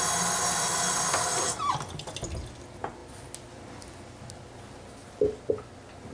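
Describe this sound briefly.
Water running from a tap into a container, in two spells.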